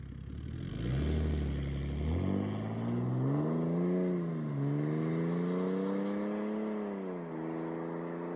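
BMW 330d's six-cylinder turbodiesel pulling under hard acceleration. The revs climb, drop back at an automatic upshift about four seconds in and again about seven seconds in, then climb again.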